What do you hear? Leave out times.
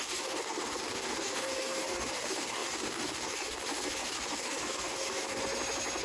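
Wooden air engine, built after Matthias Wandel's plans, driven by a vacuum cleaner and clattering in a fast, even rhythm over the vacuum's steady whine.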